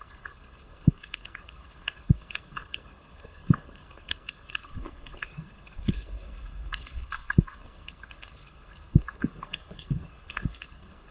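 Underwater sound on a coral reef heard through a diver's camera: scattered sharp clicks and crackles, with a dull low thump every second or two from the swimmer's movement.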